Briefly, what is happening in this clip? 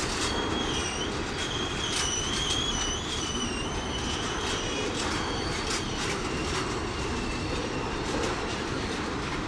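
Empty steel coal hopper wagons rolling past on a curve: a steady rumble of wheels on rail with quick clicks over the rail joints.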